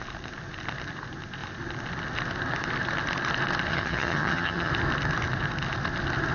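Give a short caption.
Snowboard riding through deep powder snow: a rushing hiss of the board and snow spray that swells and fades, with wind buffeting the camera microphone and light pattering of snow on the camera.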